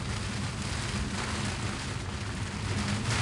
Isleornsay, Skye, Scotland, UK - Waiting Out a Storm: Anchored (Part 1)
Recorded with a stereo pair of DPA 4060s into a SoundDevices MixPre-3.